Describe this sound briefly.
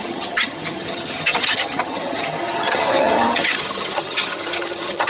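Scattered sharp metal clicks and clinks of hand tools and parts being handled on a scooter engine.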